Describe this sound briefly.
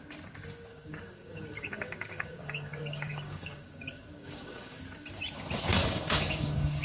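Newly hatched Muscovy ducklings peeping faintly, short high peeps coming in quick runs.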